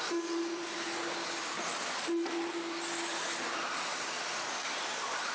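Radio-controlled racing trucks running around the track, a continuous buzz of motors and tyres. A steady low tone sounds for about a second near the start and again about two seconds in.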